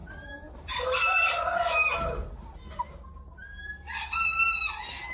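A rooster crowing twice, each crow a little over a second long: the first about half a second in, the second near the end. A few faint short calls come in between.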